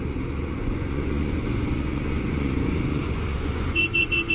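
Motorcycle under way with a rider and two passengers: steady engine and road noise. Near the end, a quick run of about six short high beeps.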